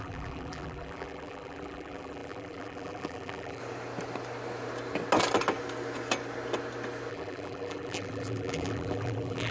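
A steady low hum runs throughout. A single sharp knock sounds about five seconds in, followed by a few light clicks.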